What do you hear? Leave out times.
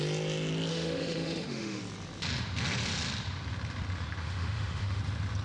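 Sand drag truck engines.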